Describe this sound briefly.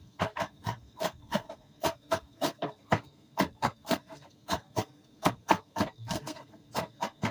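Kitchen knife chopping fresh coriander on a plastic cutting board.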